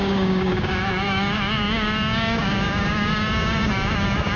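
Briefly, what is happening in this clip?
Rok Shifter kart's 125cc two-stroke single-cylinder engine at racing speed, heard onboard.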